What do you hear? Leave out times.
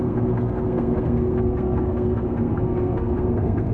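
Diesel engine of an SNCF BB 67400-class diesel-electric locomotive, heard from inside its cab, running steadily as the locomotive climbs a steep grade on its own, growing slowly louder.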